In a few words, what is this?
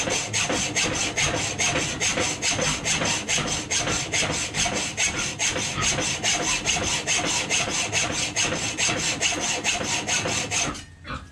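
hacksaw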